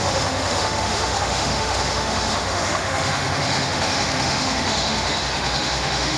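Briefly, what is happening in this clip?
2005 Cummins ISL inline-six turbodiesel engine running steadily on a test stand.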